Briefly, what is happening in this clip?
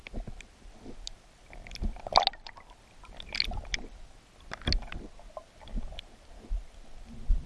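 Muffled underwater sound picked up by a GoPro in its waterproof housing as it is dragged with a fishing magnet through a flooded stone well: repeated sharp knocks and scrapes against the stone walls and bottom over a low rumble of moving water.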